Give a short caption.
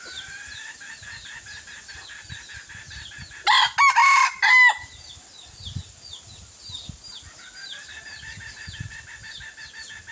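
Red junglefowl decoy roosters crowing and clucking.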